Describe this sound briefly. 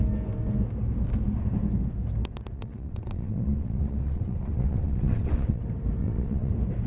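Inside a sealed air-conditioned passenger coach running at about 90 km/h, the wheels on the rails make a steady low rumble with repeated clicks from rail joints.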